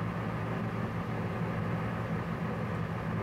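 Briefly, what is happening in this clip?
A steady low hum with a faint hiss over it, unchanging throughout: the background drone of a room at night.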